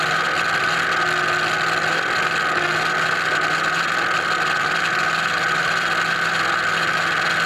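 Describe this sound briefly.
Top Alcohol Dragster's engine idling steadily, heard close up from a camera mounted on the car.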